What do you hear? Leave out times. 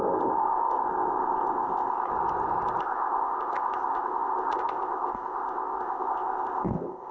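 Steady, muffled water hiss picked up by a camera underwater, with faint scattered clicks.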